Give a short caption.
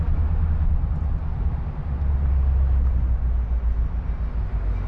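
Metra commuter train's diesel locomotive approaching, its engine a steady low rumble.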